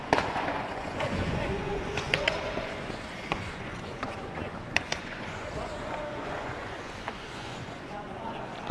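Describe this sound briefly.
Ice hockey practice: skate blades scraping and carving on the ice, with sharp clacks of sticks and puck striking, several of them loud. Players call out now and then.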